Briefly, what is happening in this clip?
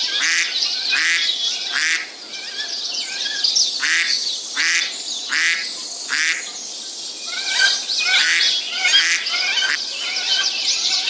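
Large birds calling.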